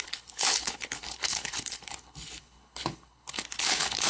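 Wrapper of a Panini Mosaic football card pack being torn open by hand, crinkling and ripping in several short tears, the loudest near the end.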